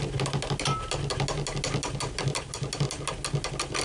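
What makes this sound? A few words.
paintbrush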